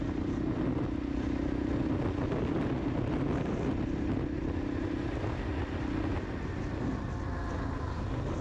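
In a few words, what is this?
motorcycle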